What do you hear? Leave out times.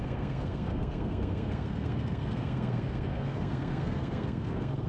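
Husqvarna enduro motorcycle engine under hard throttle on a dirt trail, its pitch repeatedly climbing and dropping back as the rider accelerates and shifts, with steadier stretches in between.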